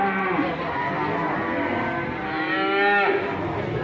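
Cattle mooing: three calls, one tailing off at the start, a short one about two and a half seconds in, and a longer, louder one near the end.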